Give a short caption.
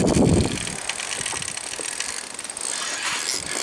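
Spinning reel being cranked.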